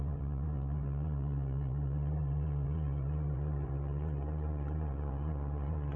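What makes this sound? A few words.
car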